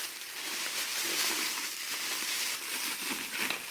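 Thin plastic shopping bag crinkling and rustling as it is handled and pushed into the neck of a plastic bottle, with irregular crackles.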